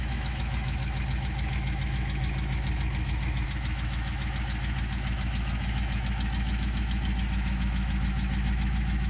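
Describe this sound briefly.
A 1957 Rambler Rebel's V8 engine idling steadily.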